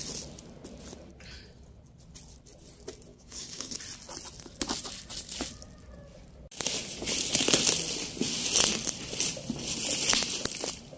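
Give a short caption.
Plastic bubble wrap crinkling and tearing as it is pulled off a cardboard box.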